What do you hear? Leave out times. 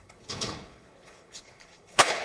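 Skateboards rolling and clattering on wooden ramps, in several noisy swells.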